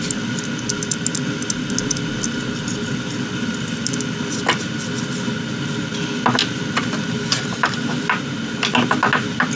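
Small metal parts of a Wards Master No. 5 jack plane's frog clicking under the fingers as the cutter nut is threaded on and tightened with the blade adjustment lever seated in its slot. Scattered light clicks, with a few sharper ones in the second half.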